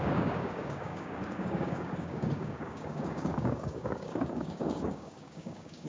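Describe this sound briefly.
Thunderstorm: a steady hiss of heavy rain with several sharp thunder cracks.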